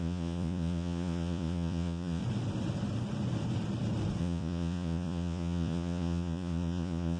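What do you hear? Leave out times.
Steady cabin noise of a Chevrolet car driving on a wet highway in heavy rain: a low road rumble with tyre hiss off the wet road and rain on the body, without letup.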